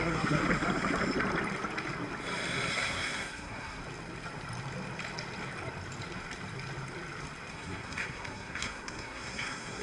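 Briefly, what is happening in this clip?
Underwater, a scuba diver's regulator breathing.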